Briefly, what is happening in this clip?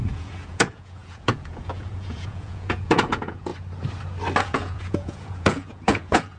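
Plywood sheet being handled.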